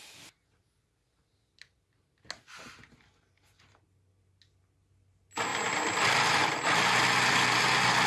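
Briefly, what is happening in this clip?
Cordless drill spinning a LEGO model of a Toyota 4A-GE engine through its drive gear: the drill's motor whine mixed with the rattle of the model's moving parts.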